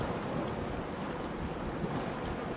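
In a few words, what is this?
ocean waves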